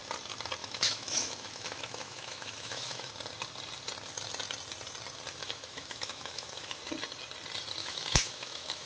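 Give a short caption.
Steady sizzling hiss from cabbage leaves being laid and pressed onto a hot sizzler plate, with a few sharp clicks and taps scattered through it.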